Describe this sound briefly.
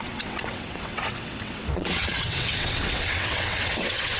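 Hot oil sizzling in a wok as quail deep-fries, a steady loud sizzle.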